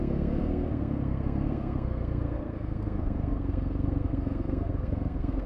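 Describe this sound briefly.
Dirt bike engine running as the bike picks its way over rough single track, the revs rising and falling with the throttle again and again.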